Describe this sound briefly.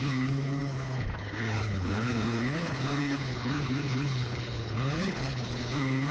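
Honda motocross bike engine under load, revving up and dropping back over and over as the rider accelerates, shifts and brakes for turns.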